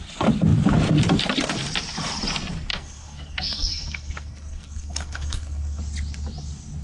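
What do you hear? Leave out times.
Handling noises of landing a shellcracker (redear sunfish) into a kayak.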